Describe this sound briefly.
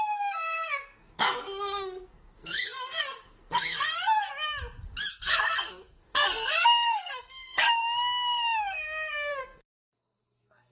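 A husky-type puppy howling and yipping in a run of about a dozen high, wavering calls.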